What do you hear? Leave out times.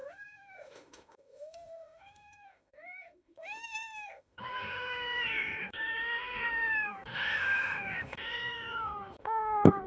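Domestic cats meowing over and over: well over a dozen short meows in quick succession.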